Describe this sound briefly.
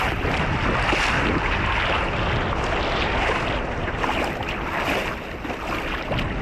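Sea waves washing at the shore, with wind buffeting the microphone in a steady rush of noise.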